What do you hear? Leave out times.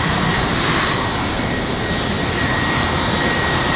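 Jet airliner engines.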